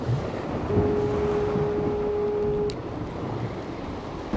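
Ocean surf washing over jetty rocks. A steady single-pitched tone starts about a second in, holds for about two seconds, and is cut off by a sharp click. The surf swells again near the end.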